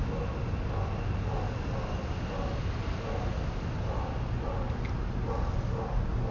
Cianjhen District, Kaohsiung - Afternoon
in the Small community park, Sony PCM D50
高雄市 (Kaohsiung City), 中華民國, 5 April 2012, 14:41